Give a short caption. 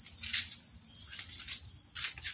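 Steady high insect chorus, an even shrill in two high bands, with scattered short sharp clicks and a few faint bird chirps.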